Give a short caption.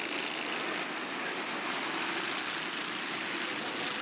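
A pack of racing go-karts' engines buzzing steadily at speed as they lap the circuit.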